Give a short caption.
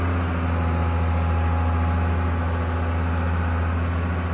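1995 Case 621B wheel loader's 5.9-litre Cummins diesel running as the machine drives.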